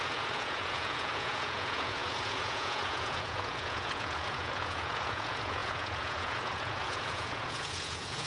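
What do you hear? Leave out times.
Deep fryer of hot oil sizzling steadily as whole battered chickens fry.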